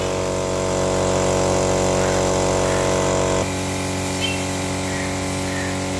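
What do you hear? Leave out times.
Steady hum of an air compressor running to feed a paint spray gun while finish is sprayed onto wooden chairs.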